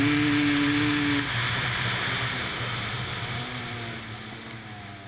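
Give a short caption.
Motorcycle engine accelerating hard through the gears.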